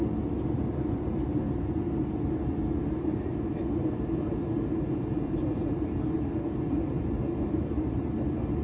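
Steady drone of an airliner's turbofan engines and rushing air, heard inside the cabin, with a few faint steady hums on top.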